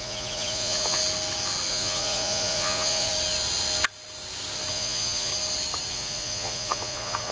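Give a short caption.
Electric motor and propeller of a Carl Goldberg Husky 400 RC park-flier plane in flight: a steady whine that swells and fades as the plane flies around, over a constant background noise.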